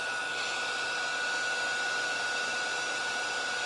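Heat gun running, a steady rush of blown air with a thin high whine over it, as it is passed over insulation foam to soften and shape it.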